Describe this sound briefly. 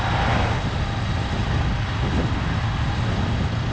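Honda 400X's parallel-twin engine running at a steady cruise, mixed with steady wind and road noise.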